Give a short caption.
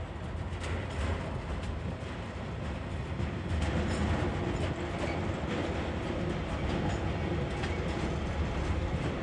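KiwiRail freight train passing close: wagons loaded with wheelsets and a container clatter over the rail joints over a steady low diesel rumble.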